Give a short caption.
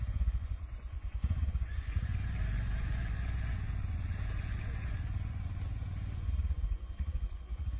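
Small motorcycle engines running and revving unevenly, the sound swelling and dipping as they labour through deep mud.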